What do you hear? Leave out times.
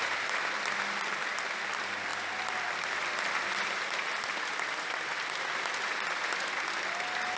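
Large theatre audience applauding steadily: dense, even clapping with single sharp claps standing out.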